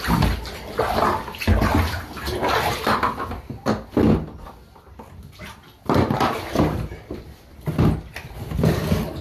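Bathwater sloshing and splashing in a tub as a hen is held and washed by hand, in irregular splashes with the loudest about four seconds in.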